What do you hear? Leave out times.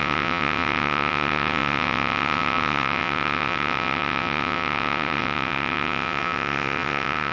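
Tractor diesel engine running steadily under way, heard from the driver's seat.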